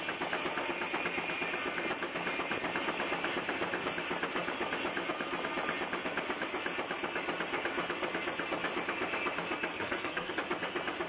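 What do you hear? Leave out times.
Aultman-Taylor engine running steadily with a rapid, even beat while belted to a sawmill.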